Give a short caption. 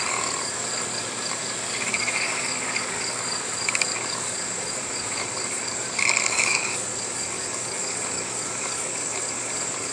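A steady high-pitched chorus of insects chirping, with a fainter whine from the RC Tiger Moth's distant electric motor and propeller that comes and goes and swells loudest.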